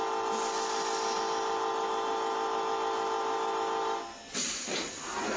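Train door-closing buzzer sounding a steady multi-tone note with a hiss above it, cutting off about four seconds in. The sliding passenger doors of a Nankai 6000 series car then start to close, with a sudden rush of noise and rough scraping sounds.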